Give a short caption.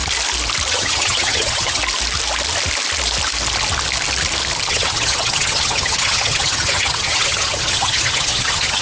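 Water from a small garden water feature pouring and trickling steadily into a pond.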